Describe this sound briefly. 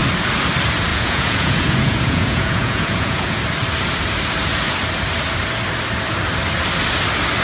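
Torrential monsoon rain falling in a steady, heavy hiss.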